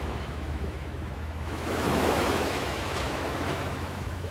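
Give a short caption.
Sea waves washing onto the shore.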